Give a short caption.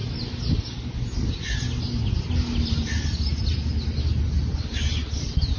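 Songbirds chirping and trilling in short calls over a steady low background rumble.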